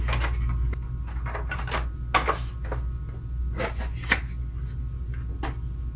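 BenQ HT1075 projector's plastic top cover being handled and fitted over the open chassis: scattered light plastic clicks and knocks, over a steady low hum.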